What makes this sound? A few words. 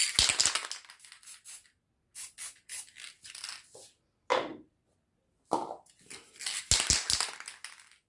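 spray paint can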